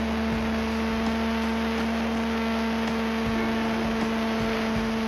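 Small electric motor and propeller of a homemade radio-control plane, heard through its onboard camera's microphone in flight: a steady hum with a rush of air, shifting a few times at the low end.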